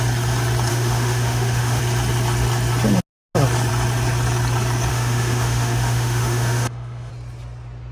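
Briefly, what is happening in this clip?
Hot tub jet pump running: a steady low motor hum under the rush of water churning through the jets.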